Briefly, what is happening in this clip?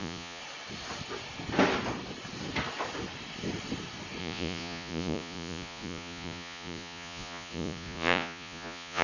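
A steam locomotive hisses steadily at the platform.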